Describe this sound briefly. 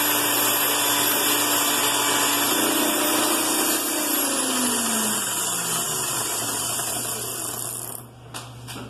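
Electric drill spinning a polishing wheel at steady speed while a coin ring is held against it for buffing.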